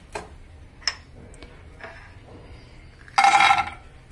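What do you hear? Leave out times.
Nuts being tipped into a nonstick frying pan of ghee, with spoon and spatula clinking and knocking on the pan.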